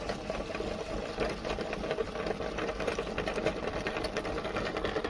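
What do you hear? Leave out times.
Cast-iron meat grinder with a large flywheel running steadily with a fast mechanical clatter as it grinds ice cream cones fed into its hopper.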